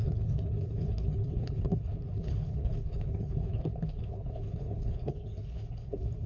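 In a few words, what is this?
bicycle tyres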